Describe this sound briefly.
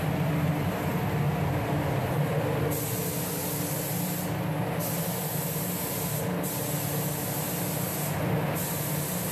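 Gravity-feed spray gun hissing in repeated bursts as its trigger is pulled and released, spraying paint. Under the hiss runs a steady low mechanical drone.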